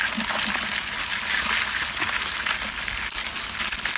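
Live freshwater crabs crawling over one another in a plastic bucket: faint scattered clicking and scratching of shells, with one sharper click about three seconds in.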